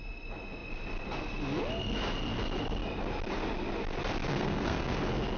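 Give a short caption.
R160 subway train pulling out of a station and accelerating past close by. A high electric whine from the traction motors sits over the loud noise of steel wheels on rail, with repeated clicks as the wheels cross rail joints.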